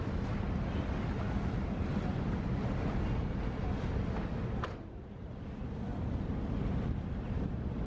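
Wind buffeting the microphone on the ferry's open deck, over the steady low drone of the ferry's engine and the rush of water past the hull. The sound dips briefly about four and a half seconds in.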